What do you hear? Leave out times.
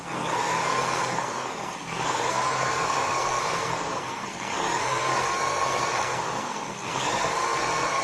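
An electric drill spins a converted mixer universal motor as a generator, with the trigger pulled in repeated bursts.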